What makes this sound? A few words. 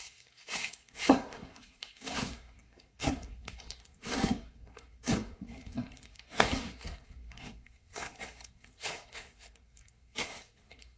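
slime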